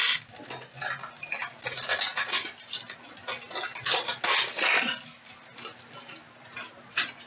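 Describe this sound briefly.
Hockey trading cards being sorted by hand: cards flicked and slid against one another and set down, giving soft irregular clicks and ticks, with a few short rustling swishes. A faint steady hum runs underneath.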